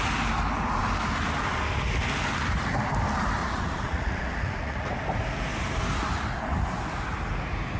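Wind buffeting the microphone over a steady distant noise of the city that swells and fades a couple of times.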